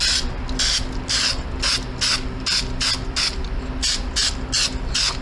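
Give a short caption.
Aerosol can of CRC gasket remover hissing as it is sprayed onto an aluminum cylinder head.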